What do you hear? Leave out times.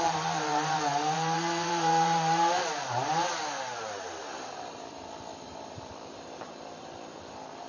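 Two-stroke chainsaw running at high revs, its pitch dipping again and again as it bogs down in the birch wood.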